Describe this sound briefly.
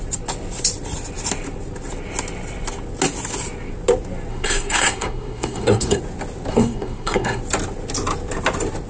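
Irregular small clicks and taps of a DDR2 memory stick and the plastic slot clips being handled while it is fitted into a Dell OptiPlex 760's motherboard.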